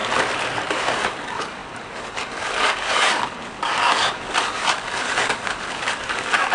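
Tissue paper rustling and crinkling on and off as hands unwrap it from a small potted cactus.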